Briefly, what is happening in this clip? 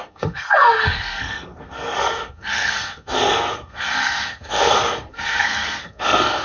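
A purple latex balloon being blown up by mouth.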